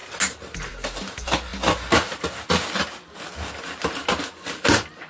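A cardboard shipping box being opened and handled by hand: scattered rustles, taps and clicks of cardboard and packing, with one louder knock about four and a half seconds in.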